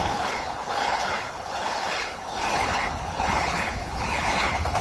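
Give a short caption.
Japanese level-crossing bell ringing in a steady repeating ding.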